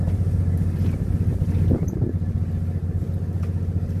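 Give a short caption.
Fishing boat's diesel engine running steadily, a constant low hum, with a few faint clicks here and there.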